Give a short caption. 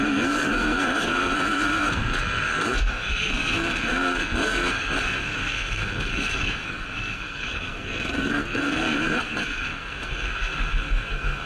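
KTM 250 SX two-stroke motocross bike engine revving up and down as it is ridden over a dirt track, heard from the rider's helmet camera.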